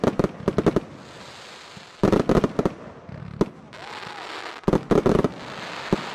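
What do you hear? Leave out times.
Röder Let's Fetz firework compound (146 shots, 20 to 30 mm calibre) firing. A loud rushing hiss from its rising comet tails comes first.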